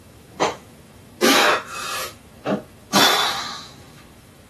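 A man's forceful breathing while pressing dumbbells on a bench: about six short, sharp breaths and exhales, one every second or so, the two strongest near the middle of the stretch.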